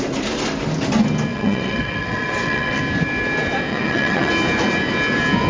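Metro train running through the station: a steady rumbling clatter. From about one and a half seconds in, a steady high squeal of several tones sits above it. A knock comes at the very start.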